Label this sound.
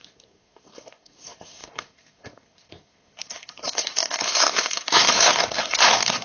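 foil wrapper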